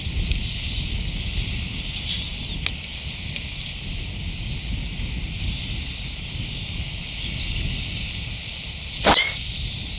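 Driver striking a golf ball off the tee: one sharp crack about nine seconds in, the loudest sound, over low steady outdoor background noise. A faint tick comes about three seconds in.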